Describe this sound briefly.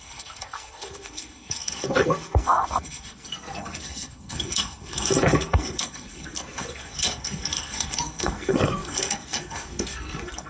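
Scattered clicks, knocks and rubs of brass plumbing fittings being handled and fitted onto copper piping.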